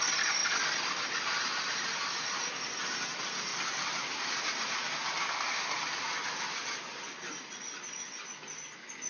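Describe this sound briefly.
OO-gauge model train running round a curve of track.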